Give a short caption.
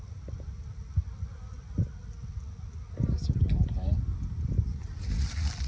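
Low rumbling and bumping of a handheld phone's microphone being moved about.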